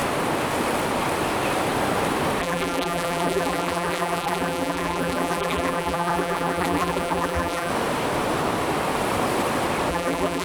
On the coast, Aircraft flying through, Sound of the waves
Zoom H2n MS+XY + H6 XY
New Taipei City, Tamsui District, 15 April 2016, 09:11